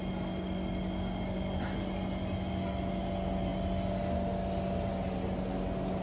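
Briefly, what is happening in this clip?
Steady hum inside a Kawasaki C151 metro train car standing at a station platform, the train's on-board equipment running while it waits.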